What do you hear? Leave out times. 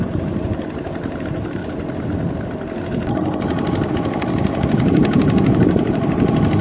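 Kubota RT120 walking tractor's single-cylinder diesel engine running with a fast, even chugging, working under load as it drags a rice-laden trailer through deep paddy mud.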